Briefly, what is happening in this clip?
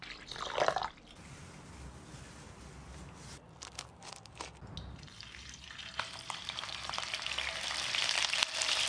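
A cleaver chops through a potato on a cutting board, a handful of sharp knocks.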